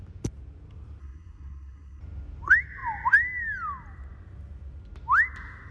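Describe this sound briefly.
An iPhone plays a custom charger-disconnect alert set up with a Shortcuts automation.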